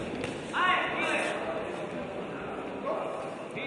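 Crowd noise in a large hall during a kickboxing bout: constant murmur and chatter, with a loud rising shout of encouragement about a second in and another shorter one near three seconds.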